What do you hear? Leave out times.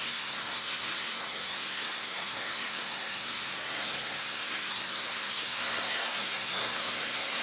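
Soda-blasting nozzle hissing steadily as compressed air drives sodium bicarbonate media against a stainless steel heat exchanger plate, stripping the scale from its ridges.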